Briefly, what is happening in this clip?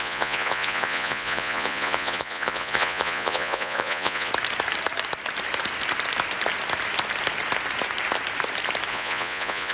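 Large theatre audience applauding steadily at a ballet curtain call: dense, continuous clapping at an even level.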